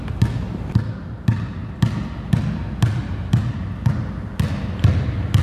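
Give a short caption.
Basketball being dribbled hard on a hardwood gym floor.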